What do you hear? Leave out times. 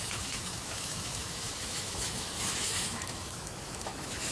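Meat sizzling on a wire grill over hot charcoal: a steady hiss with scattered crackles and pops.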